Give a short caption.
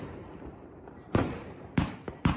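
Aerial fireworks bursting overhead in quick succession.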